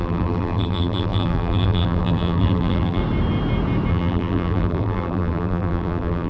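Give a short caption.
Steady rumble of jet airliner engines and road traffic.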